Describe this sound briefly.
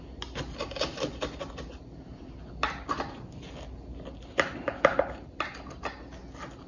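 Metal knife cutting through lemon bars and scraping and tapping against the bottom of a glass baking dish, in irregular scrapes and clicks, a few louder than the rest.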